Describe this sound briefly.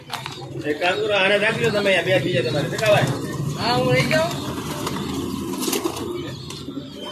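Several domestic pigeons cooing, their calls overlapping and coming in repeated spells.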